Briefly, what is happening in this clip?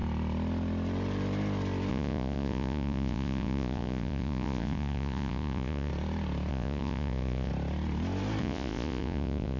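Honda Grom's single-cylinder four-stroke engine through an Arrow X-Kone exhaust, revving up and down again and again under throttle while the bike is ridden off-road over dirt trails.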